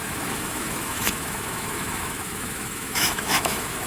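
Crickets chirring steadily at night, a high even trill, with a few short clicks, the loudest a small cluster about two and a half seconds in.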